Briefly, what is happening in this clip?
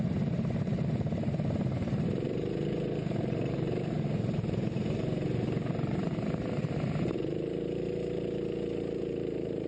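Go-kart engines heard onboard.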